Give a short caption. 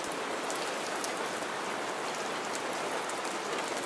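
Steady rain falling onto wet ground and shallow puddles: an even hiss with scattered individual drop splashes.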